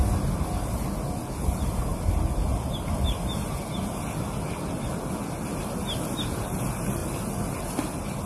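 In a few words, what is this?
wind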